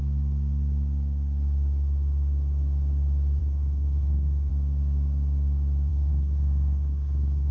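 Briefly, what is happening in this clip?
Steady drone of a De Havilland DHC-8-300's Pratt & Whitney PW123 turboprop engines and propellers, heard inside the cabin.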